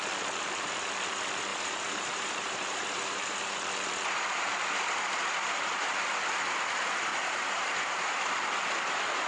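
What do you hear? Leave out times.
Helicopter noise: a steady drone of engine and rotor with a thin high whine.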